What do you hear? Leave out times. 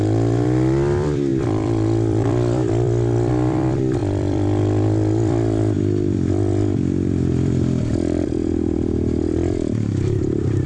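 Apollo RFZ 125cc pit bike's single-cylinder four-stroke engine under way on a dirt trail.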